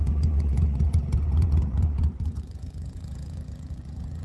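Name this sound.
motorcycle engine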